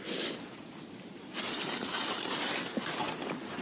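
Rustling and crinkling close to the microphone from gloved hands handling fishing tackle and a just-caught small perch. There is one brief burst about a third of a second in, then a longer stretch of rustling with small ticks from about a second and a half to three seconds.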